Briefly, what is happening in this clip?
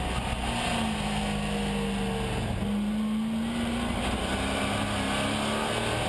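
AMC Javelin AMX race car's engine at racing speed, heard from inside the cabin, its pitch rising and falling with throttle and gear changes and dropping briefly a few times. Road and wind noise run under it.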